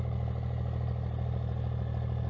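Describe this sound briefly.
2001 Dodge Ram's 5.9-litre 24-valve Cummins turbo-diesel straight-six idling through a straight pipe with the muffler removed.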